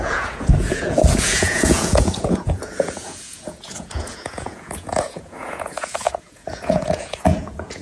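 Alaskan Malamute gnawing and chewing a hard, meat-filled bone: irregular clicks and scrapes of teeth on the bone, busiest in the first few seconds and sparser after.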